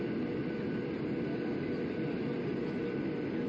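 Boeing 737-800 on approach to landing, heard inside the cabin beside the engine: its CFM56 turbofans and the rush of air past the fuselage make a low, even rumble with a faint steady whine above it.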